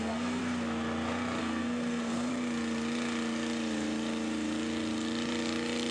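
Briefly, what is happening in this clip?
Mega mud truck's engine under hard throttle as it churns through a mud bog.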